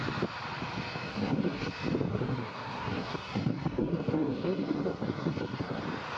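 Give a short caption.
Boeing P-8A Poseidon's twin CFM56 turbofans on final approach with gear down.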